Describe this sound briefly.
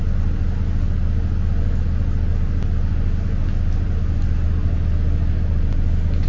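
A steady low mechanical hum with a constant low drone, and faint voices underneath.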